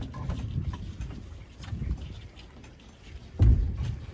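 Plastic calf-feeding bottles being handled and set into the wire bottle holders on a calf hutch: faint knocks and rustling, with one loud thump about three and a half seconds in.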